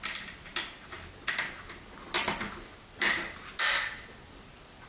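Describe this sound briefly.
Autel Evo II drone's plastic body clicking and knocking as it is handled by hand. The sound is a scatter of small taps.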